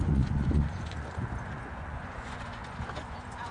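Dull low thuds on the microphone, strongest in the first second, fading into a steady low outdoor rumble. Near the end there is a brief falling, squeaky voice-like sound.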